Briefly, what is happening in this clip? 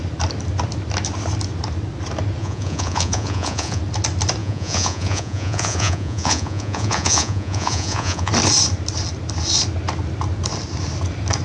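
Lifelike Amtrak model train locomotive running on the track: a low steady hum with irregular light clicking and rattling throughout. The owner thinks the locomotive probably needs cleaning.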